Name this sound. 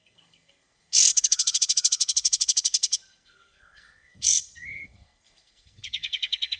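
bulbul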